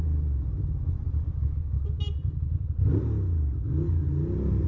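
2006 Ducati Monster 620's air-cooled L-twin engine running at low speed in city traffic, the revs rising and then falling about three seconds in. A short high-pitched squeak a little past two seconds.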